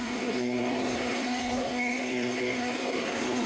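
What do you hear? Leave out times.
Shark Rocket Apex stick vacuum with a self-cleaning brush roll head running steadily, with no rattle or unusual noise.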